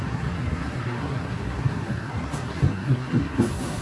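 Moving passenger train heard from inside the carriage: a steady low rumble of wheels on rails, with a few knocks of the wheels over the track about three seconds in and a high hiss joining just before the end.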